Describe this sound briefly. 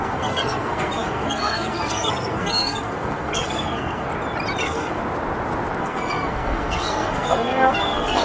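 A flock of gulls calling, many short high squealing calls overlapping and scattered throughout, over a steady background noise.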